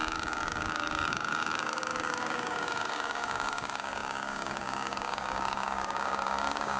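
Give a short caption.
Model airplane's nitro glow engine running at idle, a steady high-pitched drone.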